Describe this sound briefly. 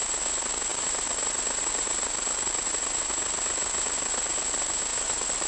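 Steady static hiss with a constant high-pitched whine, unchanging in level, from the empty audio channel of an analog 1.2 GHz FPV video link.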